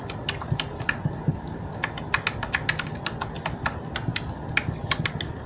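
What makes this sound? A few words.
slime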